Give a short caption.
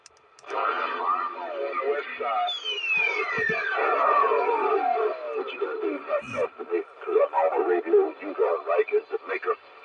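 CRT SS-9900 CB radio on AM in the 27 MHz band receiving distant stations: distorted voices through static, fading in and out between stretches of hiss.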